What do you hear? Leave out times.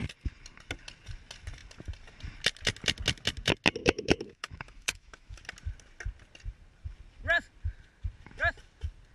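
Paintball markers firing: several bursts of rapid sharp pops.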